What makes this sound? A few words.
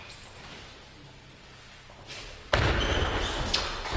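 footsteps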